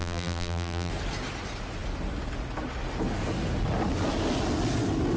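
Storm at sea on a film soundtrack: strong wind and driving rain lashing a shrimp boat, a dense rush of noise with a few sharp cracks.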